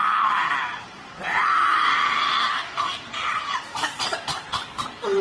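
Roaring in the manner of the MGM lion logo: two long, loud roars, then a run of shorter, quieter growls.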